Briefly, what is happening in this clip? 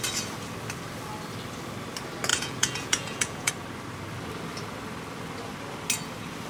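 Scattered clinks and clatters of metal utensils and dishes.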